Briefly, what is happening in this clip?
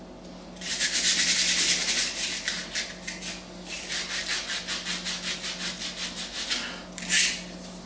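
Fiberglass rod blank being hand-sanded round.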